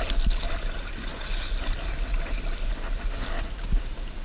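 Sea water lapping and splashing against a fishing kayak's hull over a steady low rumble, with two short low knocks, about half a second in and again near the end.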